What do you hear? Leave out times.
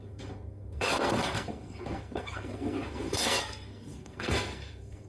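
Kitchen clatter: a plastic blender jar and utensils being handled and set down on a wooden board, about eight separate knocks and clinks spread out with quiet gaps between, over a faint low hum.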